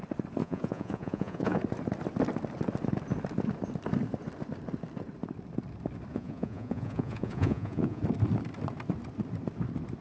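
Horses' hooves clip-clopping, a dense, irregular run of hoofbeats.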